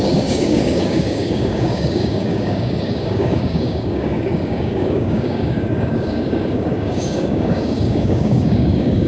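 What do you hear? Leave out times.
Cars of a BNSF manifest freight train rolling past on the mainline: a steady rumble and clatter of steel wheels on rail that rises and falls slightly as the cars go by.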